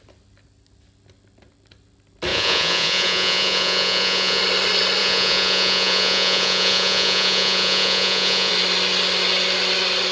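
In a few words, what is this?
blender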